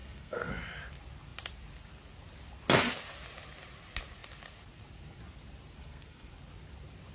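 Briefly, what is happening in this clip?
Charcoal fire crackling and sizzling under mackerel on a grill.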